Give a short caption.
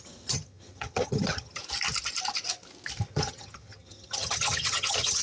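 A wet sock rubbed hard between two hands in soapy water: quick swishing, rubbing strokes in two spells, with a few knocks and splashes in the pause between.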